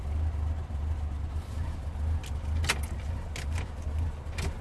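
A few light clicks and jingles of a car key on its key ring over a steady low hum, as the key is handled at the ignition.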